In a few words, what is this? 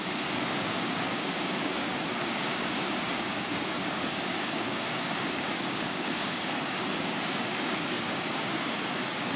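waterfall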